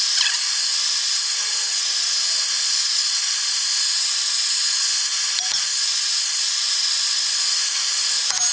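Hand-held propane torch flame hissing steadily against a steel plate, with a couple of soft knocks, about five and a half and eight and a half seconds in, from a mallet bending the hot plate over a round bar.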